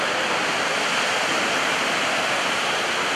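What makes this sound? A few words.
propeller airplane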